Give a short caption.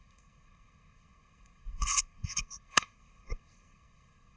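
Computer mouse clicking over faint room tone.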